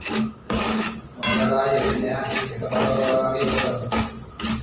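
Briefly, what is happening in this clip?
A wooden spoon scraping and stirring dry semolina and sesame seeds in a frying pan in quick, rhythmic strokes. The grain is being dry-roasted on low heat for rulan aluwa.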